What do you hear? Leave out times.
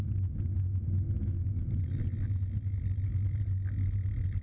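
Steady low rumble from riding a cross bike, with wind and road noise on the microphone.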